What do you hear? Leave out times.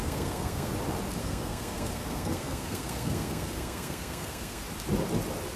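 Thunderstorm: rolls of thunder rumbling again and again over steady rain.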